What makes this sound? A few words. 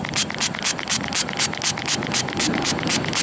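spray bottle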